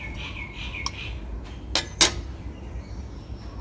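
Metal fork clinking against a ceramic dinner plate: three sharp clicks, about a second in and twice more around two seconds in. A quick run of faint bird chirps comes in the first second.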